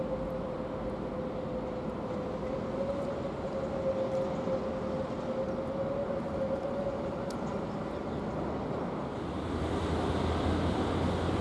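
Changsha Maglev Express train running along its elevated guideway, heard as a steady humming whine that wavers slightly in pitch over a rushing background. About nine and a half seconds in, the whine fades and a louder, steady rush of a distant high-speed train takes over.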